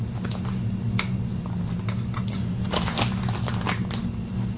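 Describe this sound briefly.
Irregular light clicks and crinkles from handling raw bacon strips, pulled from a plastic package and hung on the white plastic prongs of a microwave bacon rack, over a steady low hum.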